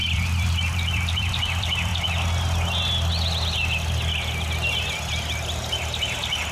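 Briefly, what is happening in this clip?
Songbirds singing quick chirping phrases again and again, over a steady low hum.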